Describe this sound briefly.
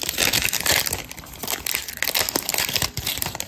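Foil wrapper of a 2022 Panini Contenders football card pack being torn open and crinkled by hand.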